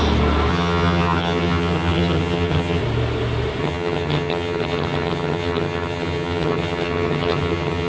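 Motorboat engines idling in a canal lock, a steady low hum that eases off about two and a half to three and a half seconds in.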